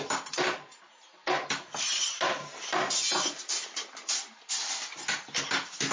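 Steel reinforcing bars clinking and clanking as a rebar cage is handled: rapid, irregular metal strikes with short ringing, with a brief lull about half a second in.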